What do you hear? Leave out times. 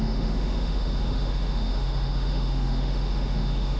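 Sea-Doo Speedster 150 jet boat's supercharged engine running steadily while the boat cruises slowly. It makes a steady low hum with a thin high whine above it.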